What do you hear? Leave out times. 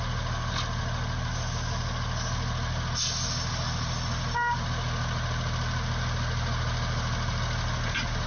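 Mk48 narrow-gauge diesel locomotive's engine running steadily at low speed, a low even hum. A few short sharp hisses and one brief pitched blip break in over it.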